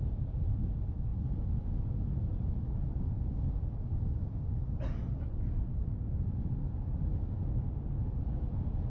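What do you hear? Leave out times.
Steady low rumble of a velomobile on the move: road and wind noise on the microphone.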